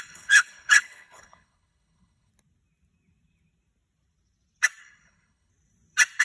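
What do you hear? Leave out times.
Turkey yelps: a run of about eight sharp, evenly spaced notes, a single note after a pause.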